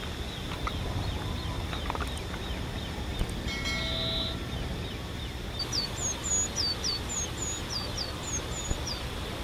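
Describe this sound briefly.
Small birds chirping in short repeated notes over a faint steady outdoor background, with scattered knocks.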